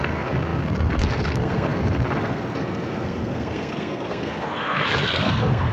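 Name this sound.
car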